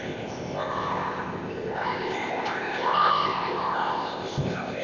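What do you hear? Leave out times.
Basketball arena ambience: voices from the crowd and benches carry through the hall, with a basketball bouncing on the hardwood court and a few faint knocks.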